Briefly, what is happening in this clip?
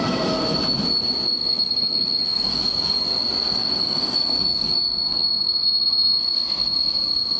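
Freight train of tank wagons rolling past, wheels clattering over the rail joints.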